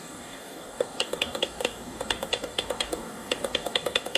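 Plastic push-buttons on a LANC service jig clicking in rapid succession, several presses a second, starting about half a second in. The buttons are being pressed over and over to step a service-mode data value down to 0.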